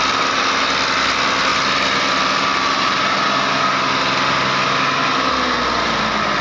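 Fiat 480 tractor's diesel engine running steadily under heavy load while pulling a fully loaded sugarcane trolley. The engine note drops a little near the end.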